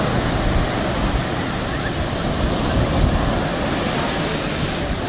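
Sea surf breaking and washing up the shallows, a steady rushing noise, with wind rumbling on the microphone.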